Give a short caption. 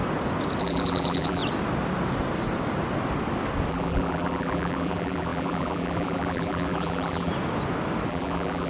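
A small songbird sings two short phrases of quick, high repeated notes.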